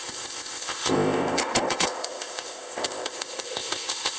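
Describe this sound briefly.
Airsoft guns firing on full auto, a rapid, even string of sharp shots.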